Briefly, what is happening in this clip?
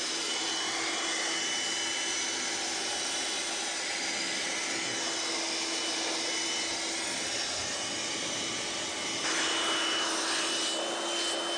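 Handheld blower running steadily, a motor whine over a rush of air, blowing sawdust out of a sliding table saw.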